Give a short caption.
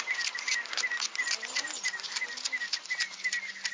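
Hook knife carving out the bowl of a green birch kuksa cup.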